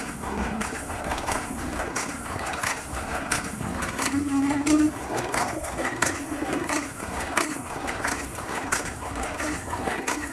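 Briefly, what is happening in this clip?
Heidelberg GTO offset printing press running at speed, feeding and printing sheets with a fast, even clatter of clicks over a steady mechanical hum.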